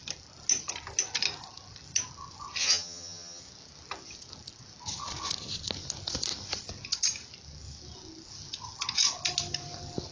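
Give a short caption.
Irregular sharp metallic clicks and clinks of hand tools on a Bajaj Platina 125 engine's clutch assembly as its nut is tightened.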